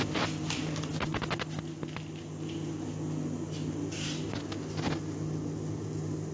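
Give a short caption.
Steady low hum of a small motor.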